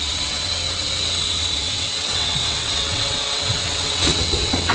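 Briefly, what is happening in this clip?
Syma X5C toy quadcopter in flight, its small brushed motors and propellers buzzing steadily with a high whine.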